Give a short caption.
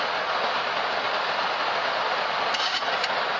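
Steady rushing noise inside a Boeing 737 MAX cockpit in the climb after takeoff, from air streaming past the nose and windshield along with the engines at climb power.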